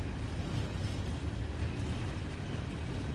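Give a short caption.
Freightliner freight train's wagons rolling past at close range: a loud, steady rail rumble with scattered sharp clicks from the wheels on the track.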